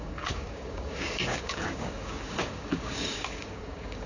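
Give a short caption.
Small fire of driftwood and dry leaves being lit and catching, giving about ten sharp, scattered cracks and pops over a low steady background.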